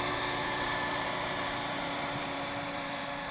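RC scale model helicopter, an Eurocopter AS355 body on a Century Falcon frame, in flight: a steady high-pitched whine from its rotor and drive. A brief low thump near the end.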